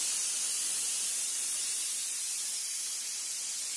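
Aluminium pressure cooker on a gas stove, jetting steam from its weighted vent in a loud, steady hiss: the cooker is up to pressure and venting.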